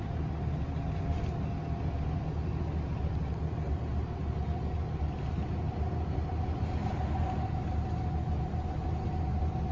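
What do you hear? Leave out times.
Steady road noise of a moving car, heard from inside: a low rumble of engine and tyres with a faint steady whine over it.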